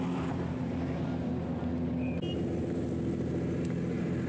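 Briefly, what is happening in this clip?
Autocross Super Buggy racing engines revving hard, their pitch rising and falling as the buggies accelerate and brake around the dirt circuit.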